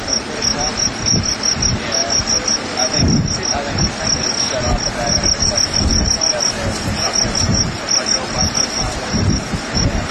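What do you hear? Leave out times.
Field insects chirping in a steady, rapid train of high-pitched pulses, over a low, uneven rumble.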